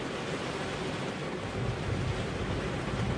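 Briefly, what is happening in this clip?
Steady rain falling, an even hiss without a break.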